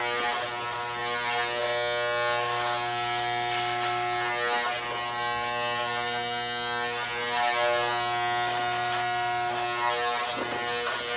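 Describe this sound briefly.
Corded electric hair clippers fitted with a number-one guard, buzzing steadily as they cut short hair on the side of the head.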